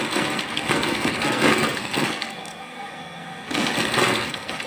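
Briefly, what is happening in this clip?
Sewing machine running in two bursts as it stitches a folded strap of quilted faux leather.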